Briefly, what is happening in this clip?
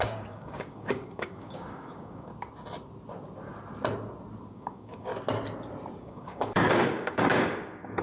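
Mallet striking a wood-carving gouge as it cuts into a wooden moulding.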